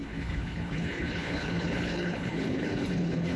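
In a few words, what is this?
motor vehicle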